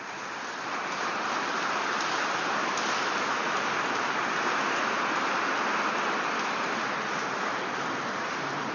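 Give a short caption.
Concert audience applauding, after the choir's last chord dies away.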